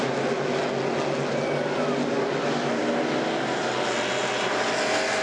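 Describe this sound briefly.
Several dirt-track stock car engines running hard around the oval, a continuous overlapping drone.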